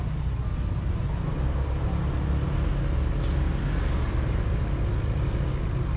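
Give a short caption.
A motorcycle engine running steadily at low speed, a continuous low rumble, with street traffic around it.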